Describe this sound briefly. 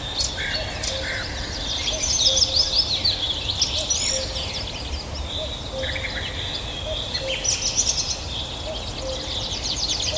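Songbirds singing together in a dense chorus of overlapping chirps and fast trills, over a low steady background noise.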